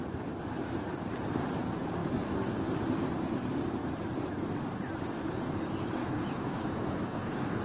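A steady, high-pitched chorus of insects, over faint low background noise.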